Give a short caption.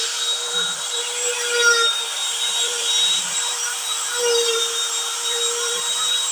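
DIY CNC router carving MDF: its trim-router spindle runs at a steady high whine, while the stepper motors add shifting, stepping tones as the axes move the cutter through the lettering.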